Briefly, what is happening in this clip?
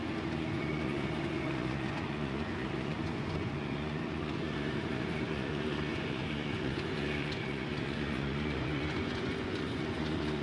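Kubota DC-35 rice combine harvester running, its diesel engine and threshing works giving a loud, steady drone with an even hum.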